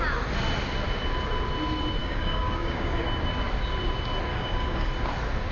ChiayiStation, THSR - Station hall
in the Station hall, Sony PCM D50 + Soundman OKM II